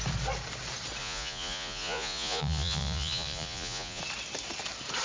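Horses' hooves clip-clopping, with a deep double thud about every two and a half seconds.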